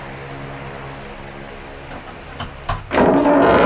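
A steady low electrical hum. About three seconds in, a few clicks and then loud rustling as a sneaker is handled against a clip-on microphone.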